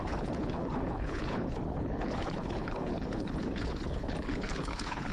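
Mountain bike ridden along a trail: wind buffets the camera microphone over the rumble of the tyres rolling across a wooden boardwalk and then onto dirt, with frequent clicks and rattles from the bike that grow more frequent in the second half.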